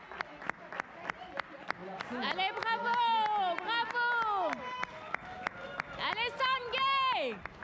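Hands clapping steadily, about four claps a second, for runners passing by. Over the clapping come loud, drawn-out shouted cheers sliding up and down in pitch, about two and a half seconds in and again near the end.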